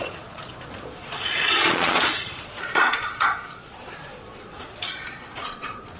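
One breathy puff of air blown by mouth into the valve of a foil letter balloon, about two seconds in, followed by two short faint puffs.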